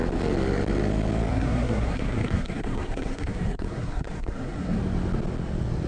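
Motorcycle engine running steadily while riding, over a low wind rumble; the engine note changes a little under two and a half seconds in.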